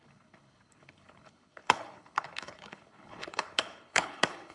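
Cardboard door of a chocolate advent calendar being pressed and torn open along its perforations by hand. A few quiet rustles come first, then a series of sharp snaps and crackles from about two seconds in.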